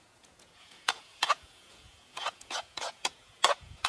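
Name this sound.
wok spatula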